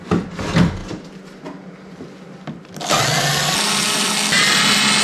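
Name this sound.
cordless screwdriver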